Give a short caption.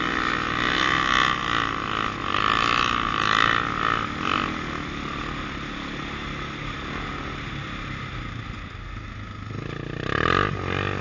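Honda 400EX sport quad's single-cylinder four-stroke engine running under way, its pitch rising and falling with the throttle.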